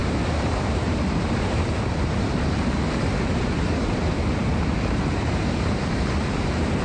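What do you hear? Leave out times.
Steady drone of a Cessna 172's engine and propeller under a heavy rush of wind over a wing-mounted camera's microphone, unchanging throughout.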